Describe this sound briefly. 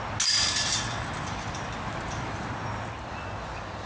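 Disc golf discs hitting a chain basket: four sudden metallic crashes of chains and cage, each with a short rattling ring, the third the loudest.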